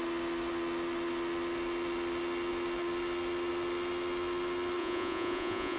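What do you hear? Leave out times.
2021 Kawasaki Ninja ZX-6R's 636 cc inline-four engine running on its stock exhaust at a steady highway cruise.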